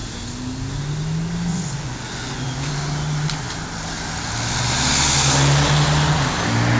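Ferrari 599 GTB Fiorano's V12 accelerating through its gears as it approaches, the pitch climbing and dropping back at each upshift and growing louder, over city traffic.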